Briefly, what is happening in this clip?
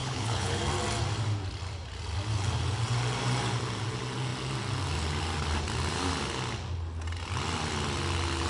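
Several compact demolition-derby cars' engines running and revving together, their pitch rising and falling over a steady loud drone.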